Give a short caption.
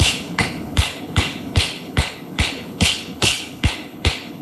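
Hand hammer striking a hot rebar cross on a steel anvil, bevelling its points.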